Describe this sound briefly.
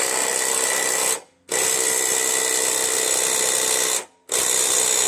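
Cordless impact driver running on a lawn tractor mower blade bolt in three long bursts with short pauses between, tightening the blade onto its spindle over a newly added washer.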